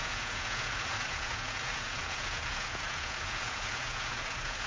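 Rain falling on a car's windshield and roof, heard from inside the cabin as a steady hiss over the low rumble of the car's engine and tyres on the wet road.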